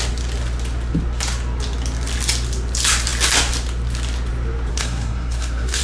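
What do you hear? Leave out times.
Panini Mosaic football card packs being torn open, with wrapper foil crinkling and cards rustling as they are handled, in many short scratchy sounds over a steady low hum.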